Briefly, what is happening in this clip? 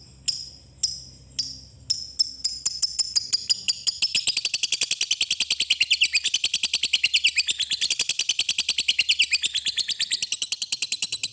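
Lovebird calling.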